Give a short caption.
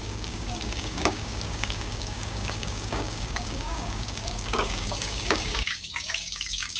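Tofu cubes deep-frying in hot oil in a pan: a steady sizzle, with scattered clicks and pops as a metal spatula stirs them.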